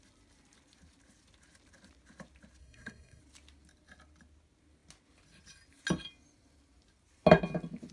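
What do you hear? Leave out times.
Metal parts of a vintage electric drill being handled on a wooden bench: scattered clinks, knocks and light scraping as the nameplate is pried off the aluminium housing.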